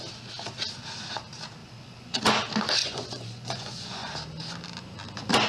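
Punch head of a We R Memory Keepers 1-2-3 Punch Board snapping down twice, about three seconds apart, as its corner rounder rounds off the corners of a sheet of paper. Paper is handled and turned between the two punches.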